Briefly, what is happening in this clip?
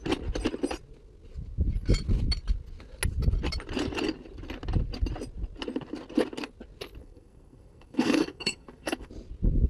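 Metal hand tools and parts clinking and clattering in irregular bursts as sockets, a ratchet and a breaker bar are handled and set down, over a low rumble.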